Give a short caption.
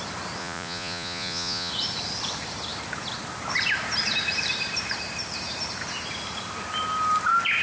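Wild songbirds singing in a mixed chorus: rapid high chirps and trills with longer whistled notes and a few lower notes, coming in bursts with short lulls. Under them, a faint steady wash of small waves lapping on a pebble lakeshore.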